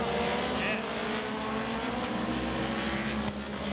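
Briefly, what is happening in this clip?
Several race motorcycles at racing speed, their engines overlapping, each revving up and dropping back as it changes gear.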